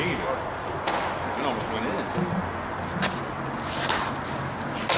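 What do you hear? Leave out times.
Sharp impacts of a thrown disc golf disc landing.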